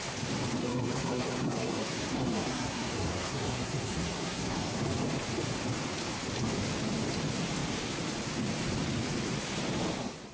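Thunderstorm sound: steady rain with low rolling rumbles of thunder, fading out about a second before the end.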